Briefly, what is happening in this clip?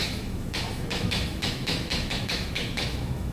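Chalk writing on a chalkboard.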